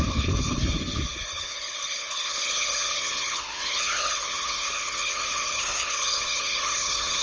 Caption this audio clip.
Sound effects > Objects / House appliances
A drone starting, flying around and stopping. A bit of fuzzy wind noise.